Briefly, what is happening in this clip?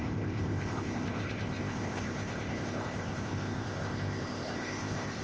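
Laverda combine harvester running while harvesting wheat: a steady diesel engine drone with the hum and rattle of the threshing machinery.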